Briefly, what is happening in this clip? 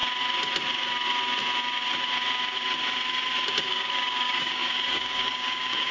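Portable bandsaw with a 3/4-inch, 18-tooth blade running at slow speed and cutting 1018 mild steel plate: a steady motor-and-blade whine with sawing on the metal.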